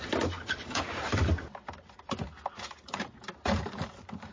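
Knocks and clatters of things being taken out of and packed into a small cabinet under a camper van's sink, with about four sharper knocks spread through and lighter clicks between them.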